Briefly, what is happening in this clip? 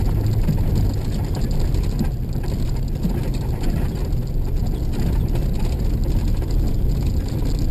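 Steady low rumble heard inside a vehicle driving on an unpaved gravel road: tyre and road noise with the engine running underneath.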